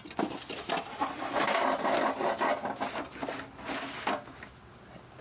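Latches of an old Umco aluminum tackle box clicking open, then the lid and cantilevered metal trays being swung out, with metal clicks and a stretch of scraping and rattling. Another click comes past the middle before it goes quieter.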